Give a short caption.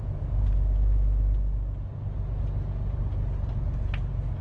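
Inside the cab of a MAN TGX 470 truck on the move.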